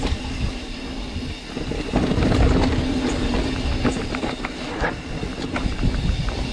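Mountain bike rolling over a rough dirt trail: a steady low rumble with many rattling clicks and knocks from the bike, louder from about one and a half seconds in.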